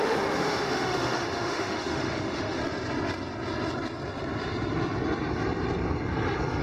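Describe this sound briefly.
Rocket motor roar of a missile just launched from a warship.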